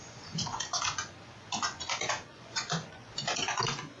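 Computer keyboard typing: short bursts of several quick keystrokes with brief pauses between them.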